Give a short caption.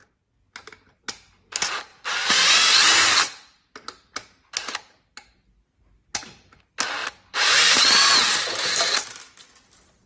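Cordless Porter-Cable drill/driver backing out the four screws from the bottom plate of a router.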